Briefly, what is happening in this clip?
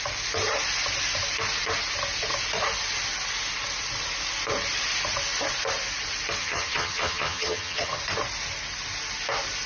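Kimchi, diced spam and garlic sizzling in oil in a nonstick frying pan, with a spatula stirring and clicking against the pan.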